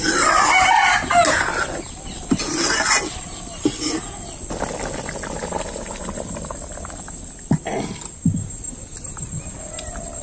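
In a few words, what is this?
rooster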